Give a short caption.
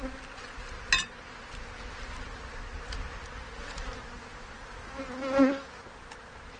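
Honey bees buzzing around an open hive.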